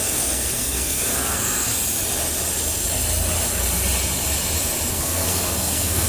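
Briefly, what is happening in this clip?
Airbrush spraying paint: a steady hiss of compressed air.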